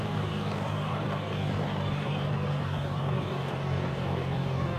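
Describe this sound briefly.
Motorcycle engine running as the bike rides along, a steady low drone whose pitch shifts a few times with the throttle, over wind and road noise.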